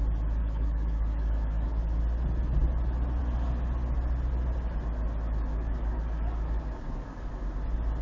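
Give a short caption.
Steady low rumble of a car driving slowly in city traffic.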